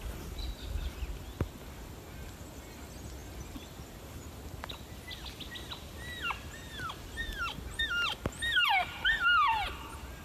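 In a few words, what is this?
animal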